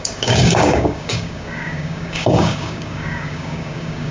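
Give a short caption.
Rose apples tipped from a ceramic bowl into a stainless-steel mixer-grinder jar: two stretches of clattering as the fruit drops onto the steel and the bowl knocks against the jar.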